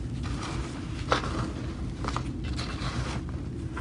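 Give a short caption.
Dried cleaning paste crumbled by hand in a metal tray: soft, scattered crunches and brief rustles of powder sifting through fingers.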